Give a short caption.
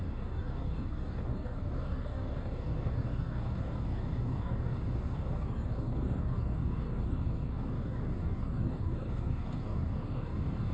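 Volvo truck's diesel engine idling steadily, heard from inside the cab.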